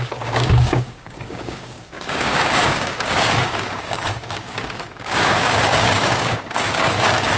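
Footsteps through brush near the start, then a plastic tarp crinkling and rustling for several seconds as it is crumpled and stuffed into a plastic barrel.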